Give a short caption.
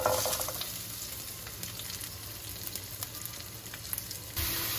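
Chopped red onion and sliced mushrooms, and later penne in tomato sauce, sizzling as they fry in a non-stick frying pan and are stirred.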